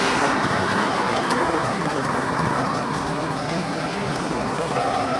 Soundscapes > Urban
In the middle of the night, it's raining and there is light traffic. Very normal in my neighborhood.
cars, soundscape, drip, traffic, night, rain, relaxing, ambience, city, urban, street, wet, field-recording